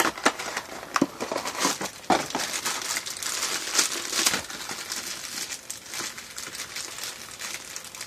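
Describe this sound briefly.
A cardboard blind box being opened by hand, and the crinkly foil bag inside crumpled and torn to get a small vinyl figure out: an irregular run of crinkles and sharp packaging clicks.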